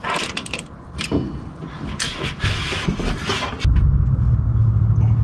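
Hand tools on the header bolt: a socket and vise grips clink and scrape against metal in a few sharp knocks. About three and a half seconds in, a steady low hum starts abruptly.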